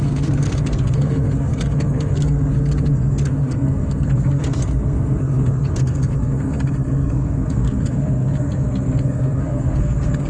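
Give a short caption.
Car driving, heard from inside the cabin: a steady engine and road hum with a faint thin whine above it.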